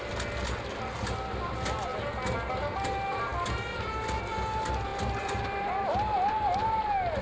新莊棒球場, New Taipei City, Taiwan - Baseball field
15 November, ~20:00